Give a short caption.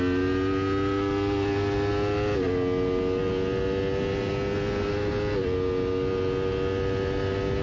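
Aprilia RSV4 Factory's V4 engine under hard acceleration.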